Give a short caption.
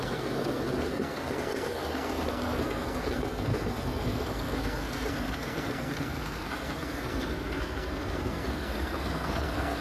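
JEP O gauge tinplate electric locomotive running on its track.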